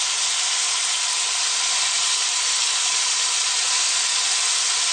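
Pork pieces and freshly added sliced onion sizzling steadily in hot oil in a frying pan.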